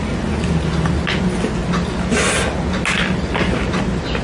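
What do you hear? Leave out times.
Close-up eating sounds: fried chicken with a crispy coating being chewed, with scattered crunches and wet mouth clicks.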